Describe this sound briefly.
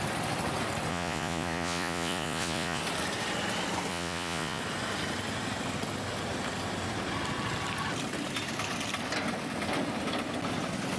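Street traffic: motorcycles and other vehicles running past in a steady engine-and-road rumble.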